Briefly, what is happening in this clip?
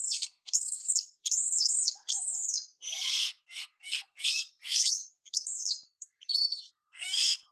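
Infant macaque screaming in distress.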